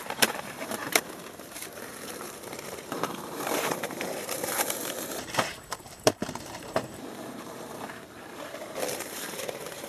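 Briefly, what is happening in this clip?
Skateboards rolling over concrete and asphalt, with many sharp wooden clacks of boards popping and slapping down as skaters try tricks on a low concrete ledge.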